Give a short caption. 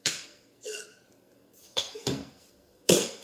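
A boy faking a choking fit.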